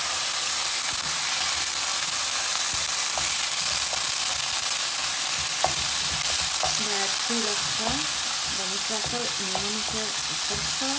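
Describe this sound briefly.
Raw minced meat frying in hot oil in a nonstick pan: a loud, steady sizzle as the meat cooks, with light scrapes and taps of a wooden spatula stirring and breaking it up.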